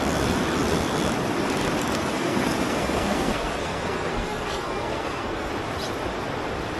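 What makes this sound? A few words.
river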